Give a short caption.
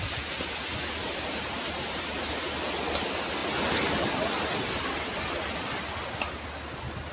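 Surf washing onto a pebble beach.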